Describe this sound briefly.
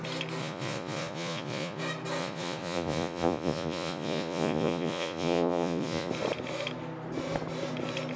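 Lifeboat davit winch hoisting a ship's lifeboat back aboard: a loud cranking, with a steady machine hum under a rapid, regular clicking.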